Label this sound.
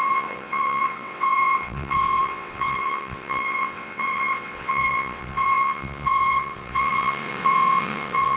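wheel loader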